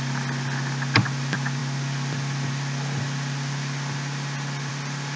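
A steady low hum with a few faint clicks, and one sharper click about a second in.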